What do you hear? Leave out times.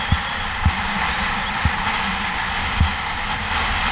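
Snowboard sliding down a groomed snow piste.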